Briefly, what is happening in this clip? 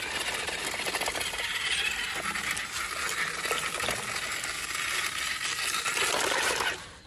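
A small electric motor driving plastic gears in a home-built RC toy vehicle, running steadily with a fine rattle.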